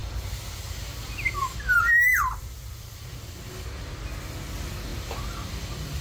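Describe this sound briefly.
Black-naped oriole singing.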